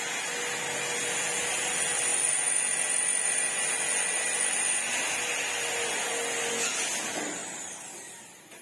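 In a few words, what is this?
drill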